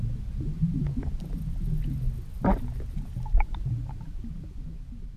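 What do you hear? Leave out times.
Muffled low rumble of water against an underwater camera housing, with a few sharp knocks.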